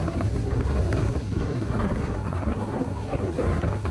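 Heavy wind buffeting the microphone on a party boat under way, over the low rumble of the boat running. It starts abruptly about a tenth of a second in and stays loud and even.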